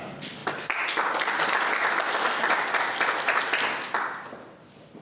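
Audience applauding, rising in the first second and dying away about four seconds in.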